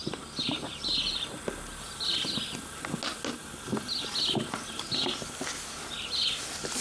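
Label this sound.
plastic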